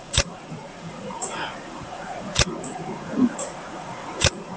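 Computer mouse button clicking three times, about two seconds apart.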